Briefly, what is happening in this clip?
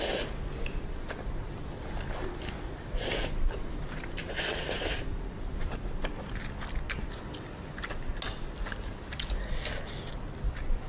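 Eating Shin Ramyun instant noodles: chewing, with several short, loud noodle slurps.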